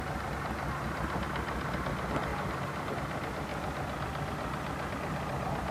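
Wooden river boat's engine idling steadily with a low, even hum.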